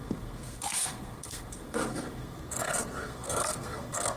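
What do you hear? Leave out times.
Fabric scissors snipping through white blouse cotton, trimming a seam allowance down to 0.5 cm. A few scattered strokes and fabric handling come first.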